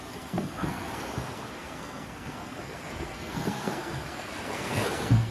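Small surf washing in over a sandy beach, with one wave swelling and breaking about four and a half seconds in.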